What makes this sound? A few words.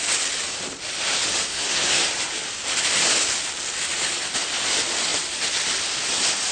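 plastic wrap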